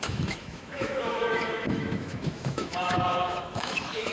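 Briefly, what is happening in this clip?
Badminton rally.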